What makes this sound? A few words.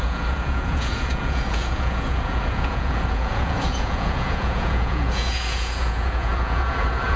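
freight train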